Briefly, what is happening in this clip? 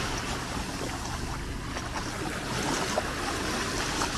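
Small Mediterranean waves breaking and washing up over sand and rocks at the water's edge.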